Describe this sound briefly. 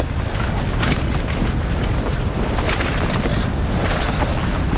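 Wind buffeting the microphone of a rider-mounted camera on a fast downhill mountain-bike run, over a steady rumble of tyres on dirt and frequent knocks and rattles as the bike hits bumps.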